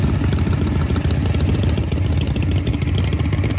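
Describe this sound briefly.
Harley-Davidson Shovelhead V-twin chopper engines running loud through open chrome pipes.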